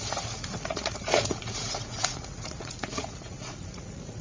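Small fish being grabbed by hand and packed into a plastic cup inside a plastic basin: scattered wet clicks and patters of fish against plastic.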